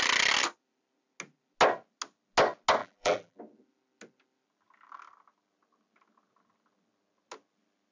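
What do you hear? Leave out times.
Small neodymium magnetic balls clicking and snapping together as pieces are pressed onto the maze, in sharp single clicks and quick runs of clicks.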